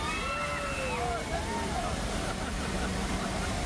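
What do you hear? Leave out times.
Theme-park ride flash-flood effect: a heavy, steady rush of water pouring and splashing against an open-sided tram.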